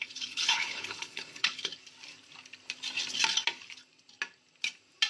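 Steel spoon stirring and scraping mutton and masala around a metal pot as it fries in ghee (the bhuna stage of the curry), with the spoon clinking against the pot. There are two longer scraping stretches, about half a second in and about two and a half seconds in, and a few sharp clinks near the end.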